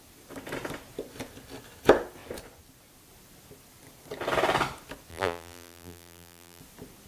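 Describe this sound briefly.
A bench chisel cutting a dado in a Douglas fir 4x4.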